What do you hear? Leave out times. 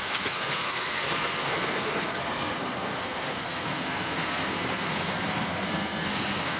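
ZC 100 automatic coconut grating machine running under load, grinding coconut meat with a loud, steady mechanical noise.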